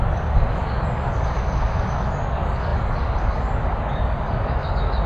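Steady wind rumble on the microphone, with faint bird chirps on top, including a quick run of repeated notes about one and a half seconds in and a few falling chirps near the end.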